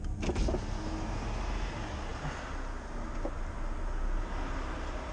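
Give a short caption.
Lorry's diesel engine running at low revs, heard from inside the cab.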